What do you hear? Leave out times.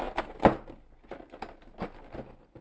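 Clear plastic packaging of a boxed action figure rustling and crinkling as the blister tray and its plastic sheet are handled.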